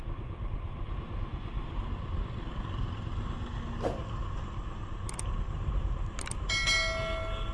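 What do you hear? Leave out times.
Ride noise from a motorcycle on a wet road in the rain: steady wind and tyre noise with the engine underneath.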